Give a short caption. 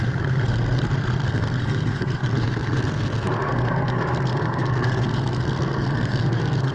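Steady road and wind noise from a road bike rolling along asphalt, heard through a handlebar camera's microphone.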